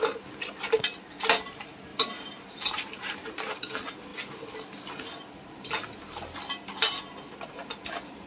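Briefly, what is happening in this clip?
Metal ladle scraping and clinking against a stainless steel wok as crabs and shrimp are stirred, with frequent irregular knocks of the shells and utensil. A soft sizzle runs underneath.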